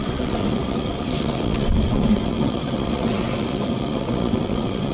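Lit Bunsen burner giving a steady low hiss and rumble while heating a dish to evaporate water. A dull thump comes about one and a half seconds in.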